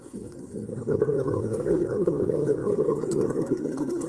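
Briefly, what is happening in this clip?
Scuba diver breathing through a regulator, heard underwater through the camera housing.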